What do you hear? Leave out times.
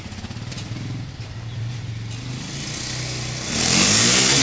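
Sport quad (ATV) engine revved hard in surges as the rider pulls wheelies.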